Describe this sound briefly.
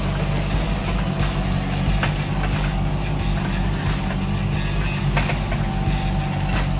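Kubota mini excavator's diesel engine running steadily under load while the machine digs wet soil, with scattered sharp knocks from the working bucket and arm.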